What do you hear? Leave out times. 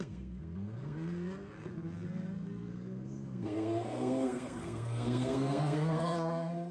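World Rally Championship Rally1 cars' turbocharged four-cylinder engines accelerating hard through the gears, the revs climbing and dropping with each shift.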